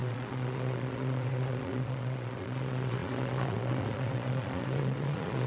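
Steady, loud, low machine hum with a row of overtones that swell and fade in a slow, uneven pulse.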